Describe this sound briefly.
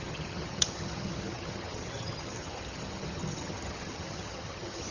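Woodland ambience: a thin, very high-pitched trilling that wavers almost without a break, over a low outdoor rumble.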